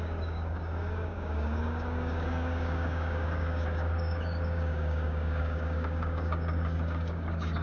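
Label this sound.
diesel engine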